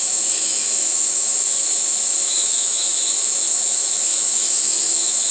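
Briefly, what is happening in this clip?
Steady, unbroken high-pitched chorus of crickets trilling.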